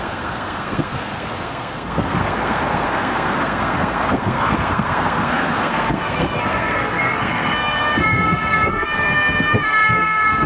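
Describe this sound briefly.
Ambulance sirens in traffic.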